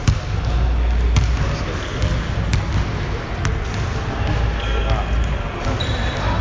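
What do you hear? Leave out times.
Basketballs bouncing on a hardwood court: a few separate sharp thuds.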